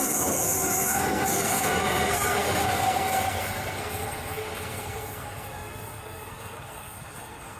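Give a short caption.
Hamburg S-Bahn electric multiple unit pulling into the platform, its traction-motor whine falling in pitch as it brakes.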